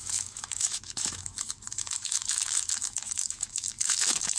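A trading-card pack wrapper crinkling and tearing as it is ripped open by hand, a dense run of fast crackles that is loudest a little past four seconds in.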